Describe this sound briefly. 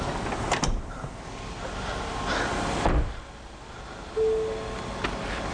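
Electric motor of a 2016 Ford Explorer's panoramic-roof power sunshade running steadily as the shade slides open, with a faint steady whine.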